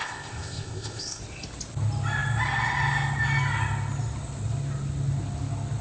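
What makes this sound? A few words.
rooster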